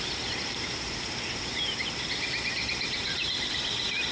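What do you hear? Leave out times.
Open-air waterhole ambience.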